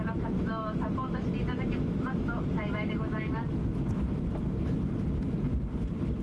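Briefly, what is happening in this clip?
Steady low cabin drone of a Boeing 737-800 taxiing, its CFM56 engines running, heard from inside the cabin. A voice keeps talking over it throughout.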